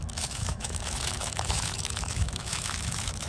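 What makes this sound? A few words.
plastic wrapper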